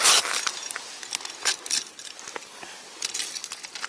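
Steel ice-fishing gaff scraping and clicking against the ice in a fishing hole, with one loud, short crunch about a quarter second in and scattered crunches and clicks of ice after.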